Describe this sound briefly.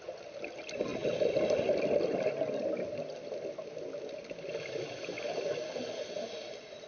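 Scuba diver breathing through a regulator underwater: a short hiss on each inhale.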